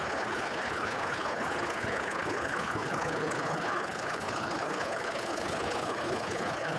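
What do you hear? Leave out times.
Several vintage tractors, among them a Ford, a Fordson and grey Ferguson tractors, running as they drive slowly past one after another, their engines overlapping in a steady, loud mix.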